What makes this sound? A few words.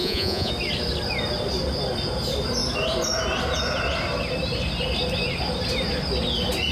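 rooster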